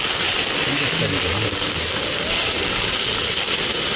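Slices of pork belly sizzling on a hot cast-iron grill pan: a steady frying hiss.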